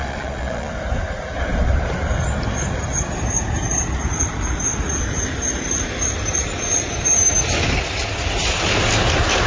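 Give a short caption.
A large motor vehicle passing.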